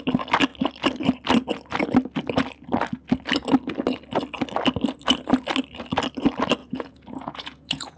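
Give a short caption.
Close-miked wet chewing of rose tteokbokki, chewy rice cakes and glass noodles in a thick creamy sauce, with quick sticky mouth clicks in rapid succession.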